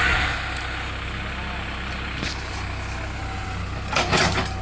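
The engine of a heavy vehicle running steadily at low revs, with a couple of sharp knocks a little past four seconds in.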